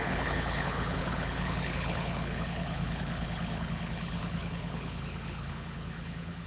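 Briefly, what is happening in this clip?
Zero-turn riding mower engine running steadily while mowing, slowly fading as the mower drives away.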